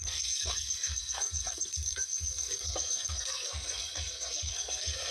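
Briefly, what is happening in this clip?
Night rain ambience.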